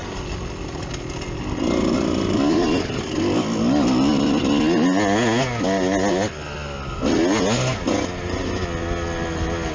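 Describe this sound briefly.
2005 Kawasaki KX125's single-cylinder two-stroke engine under hard riding, its pitch climbing as it revs out and dropping off sharply again and again as the rider shifts and backs off the throttle.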